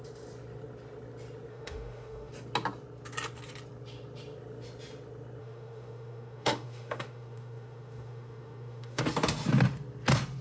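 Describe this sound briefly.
Gourmia air fryer's touch control panel beeping at button presses.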